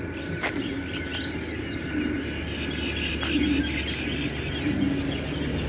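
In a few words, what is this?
insects and birds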